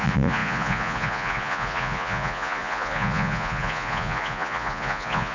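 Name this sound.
audience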